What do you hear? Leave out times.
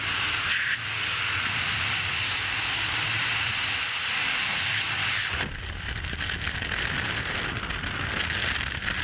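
Freefall wind rushing hard over a skydiver's helmet-camera microphone: a loud, steady roar of air.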